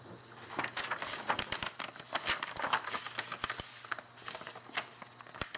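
Sheet of paper rustling and crinkling as it is handled, with irregular crackles and sharp light clicks starting about half a second in.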